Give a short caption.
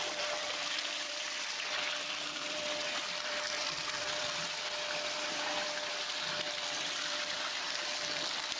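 Water being pumped at a steady rush, with the pump's constant hum under it, as water is run into the plaster-panel plant.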